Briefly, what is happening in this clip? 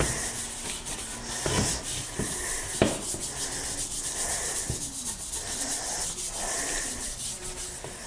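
Alcohol wipe rubbed by hand over the freshly sanded primer of a Cushman scooter's front fender: a faint, steady swishing, cleaning off sanding dust before paint, with a few brief knocks scattered through.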